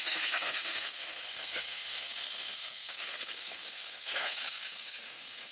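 Compressed-air blow gun hissing steadily as it blasts dirt and debris off an engine's valve cover, tapering slightly near the end.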